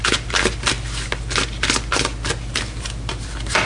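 Tarot cards being shuffled by hand: light, irregular flicks of card against card, a few a second, with a sharper snap near the end as a card is drawn and laid onto the spread.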